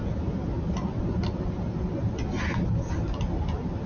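Computer mouse clicking: about seven short, sharp clicks at uneven intervals, with a brief rustle a little before three seconds in.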